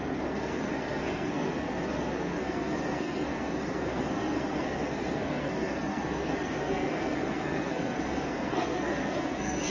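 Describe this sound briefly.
Steady diesel rumble of JR Shikoku railcars at a platform: one standing idle while a 1500-series diesel railcar rolls slowly in alongside.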